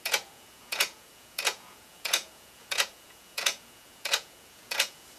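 3D-printed plastic Swiss lever escapement ticking steadily, about three ticks every two seconds, each tick a quick double click. It is beating close to its 666 ms target period while its hairspring is being adjusted to regulate the rate.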